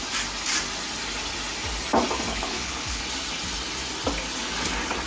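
Meat sizzling as it fries in a pot while being stirred with a wooden spoon, after a few last turns of a pepper mill at the start. A sharp knock about two seconds in, with lighter clicks later, is the spoon against the pot.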